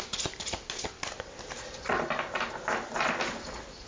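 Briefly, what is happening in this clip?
Oracle cards being shuffled by hand: a quick run of soft card flicks that slows into a few looser rustles.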